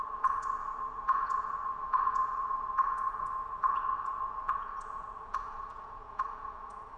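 Water droplets falling in a cave, one sharp drip a little more often than once a second at an even pace, with fainter, higher drips in between. A steady ringing hum lies underneath and slowly fades away.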